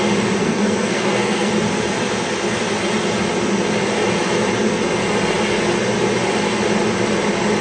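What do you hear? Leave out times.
Handheld gas-canister blowtorch burning with a steady hiss, its flame heating a small traditional pressure popcorn machine.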